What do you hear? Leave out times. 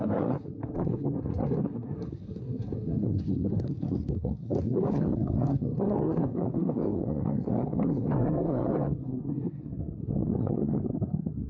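Footsteps walking along a muddy, stony dirt track, with irregular scuffs and swells of noise.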